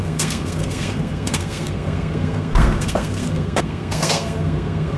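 A single loud knock a little under three seconds in, among a few lighter clicks and taps, over a steady low hum.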